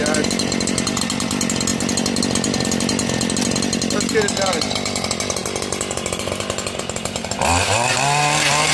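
Small gas engine of a Stihl long-reach hedge trimmer idling with a rapid, even putter. Near the end it is revved, the pitch rising and the sound growing louder, then it cuts off suddenly.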